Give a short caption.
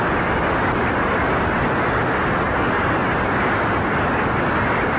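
Audience applauding steadily, a dense, even clapping.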